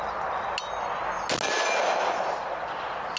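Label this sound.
rifle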